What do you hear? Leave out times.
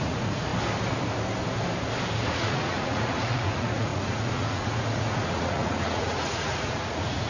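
High-pressure water spraying from a car wash wand: a loud, steady hiss.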